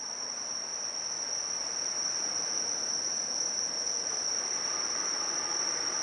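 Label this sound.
insect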